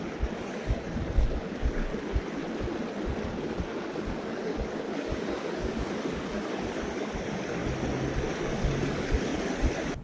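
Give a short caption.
Creek water rushing over rocks, a steady rush that grows gradually louder, with low thumps underneath.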